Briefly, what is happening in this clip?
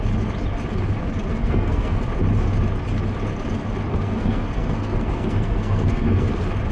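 Wind and road noise picked up by a bicycle-mounted GoPro's microphone while riding on asphalt.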